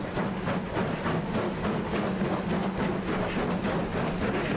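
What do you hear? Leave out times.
Two steam locomotives double-heading a passenger train past at close range: an LMS Ivatt Class 2MT 2-6-2 tank and a BR Standard Class 2MT 2-6-0. Their exhaust beats and the rattle of wheels and coaches are heard.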